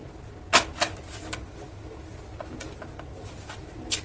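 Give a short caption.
Pigeons cooing softly in the background of a quiet kitchen.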